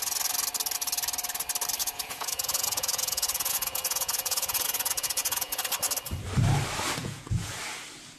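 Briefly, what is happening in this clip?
Aerosol spray paint can hissing steadily as black paint is sprayed onto a wooden subwoofer cabinet.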